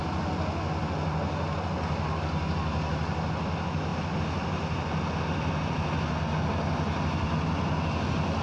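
Kubota DC-35 rice combine harvester's diesel engine running steadily while the machine cuts and threshes standing rice.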